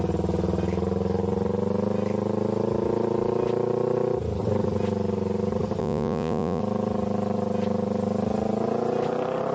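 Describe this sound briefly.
Kawasaki Z250 with an aftermarket SC Project exhaust, ridden under acceleration.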